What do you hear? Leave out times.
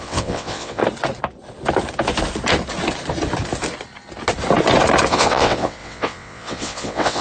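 Irregular clicks, knocks and rustling of objects being handled at close range in a small room, coming in scattered clusters with short lulls between them.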